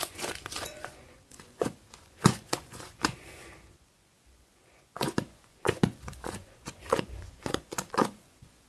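Pink fluffy slime made from glue and shaving foam being stretched and squeezed by hand, giving sticky crackles and pops. They come in two flurries: one at the start, then a pause of about a second and a half, then a second flurry that stops about a second before the end.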